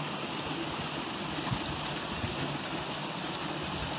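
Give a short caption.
Steady, even rush of flowing water.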